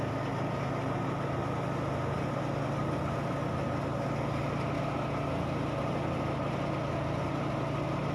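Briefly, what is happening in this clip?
Massey Ferguson 260 tractor's three-cylinder diesel engine running steadily under load, belt-driving a wheat thresher whose drum whirs as wheat straw is fed in. A loud, even drone with no breaks.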